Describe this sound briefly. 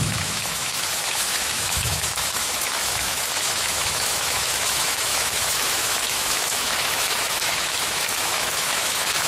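Heavy rain falling steadily, with fine ticks of drops striking the window glass.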